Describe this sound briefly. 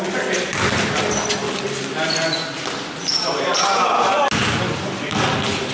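Basketball game sounds in a large gym: a ball bouncing on the court floor with sharp thuds, sneakers giving short high squeaks, and indistinct players' voices, all with the hall's echo.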